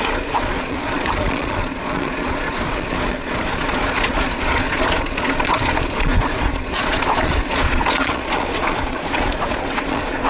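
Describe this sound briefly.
Mountain bike riding on a dirt road: steady rolling noise from the tyres with frequent rattles and knocks from the bike over the rough surface, and a steady low hum underneath.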